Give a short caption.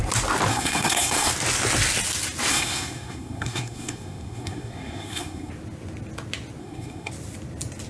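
A cardboard trading-card hobby box is taken off a stack and set down.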